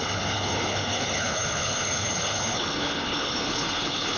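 Steady whir of power tools working a foam surfboard blank: an electric circular saw, changing about two-thirds of the way in to a disc sander on the board's rail.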